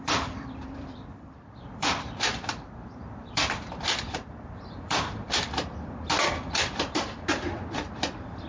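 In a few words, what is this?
foam dart blaster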